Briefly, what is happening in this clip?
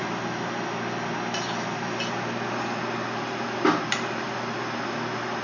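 Kitchen utensils clinking over a steady background hum.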